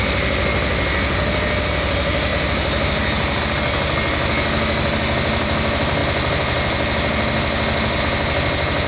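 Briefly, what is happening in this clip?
HCCI test engine running steadily on producer gas from a biomass gasifier, with a rapid, even pulse under a dense mechanical din.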